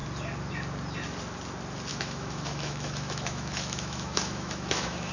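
Scissors snipping through bubble wrap while hands handle it, the plastic crinkling in scattered sharp crackles, loudest in a quick cluster near the end.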